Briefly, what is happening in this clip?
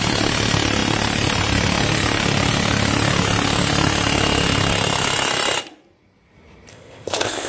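Pneumatic multi-impact air hammer rattling rapidly against sheet metal, stretching and laying over a flange edge.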